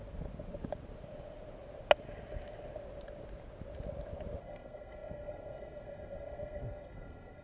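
Muffled underwater sound picked up through a camera's waterproof housing: low sloshing of moving water with a faint steady hum, and scattered sharp clicks, one much louder about two seconds in.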